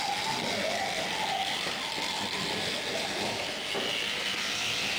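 Teeth being brushed: a toothbrush's bristles scrubbing steadily against teeth, a continuous scratchy rasp.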